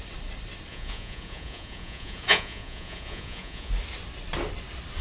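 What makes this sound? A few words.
room tone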